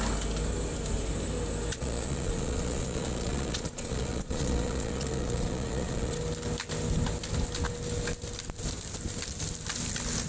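Sumitomo SH210 hydraulic excavator's diesel engine running steadily while its bucket pushes through and crushes dry brush and branches, with repeated crackling and snapping of wood that gets busiest in the last few seconds.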